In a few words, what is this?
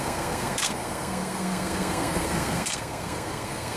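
camera shutter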